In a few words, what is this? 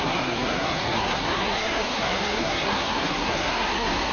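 river rapids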